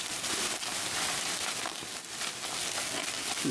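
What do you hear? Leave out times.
Plastic bubble wrap being pulled open and handled, a continuous crinkling rustle dense with small sharp crackles.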